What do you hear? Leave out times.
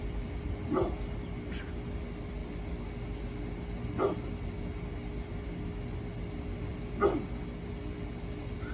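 Brindle pit bull barking.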